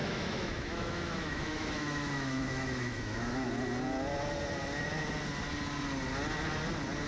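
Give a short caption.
Racing kart engine heard on board at race pace, its pitch rising and falling again and again as the throttle is opened and closed through the corners, with a steady high whine over it.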